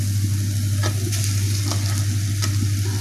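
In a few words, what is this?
frying food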